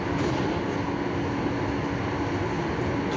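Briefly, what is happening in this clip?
Steady running noise and hum of an electric train heard from inside the carriage.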